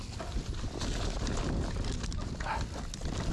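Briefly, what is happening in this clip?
Mountain bike descending a loose dirt trail: a steady low rumble of tyres over the ground.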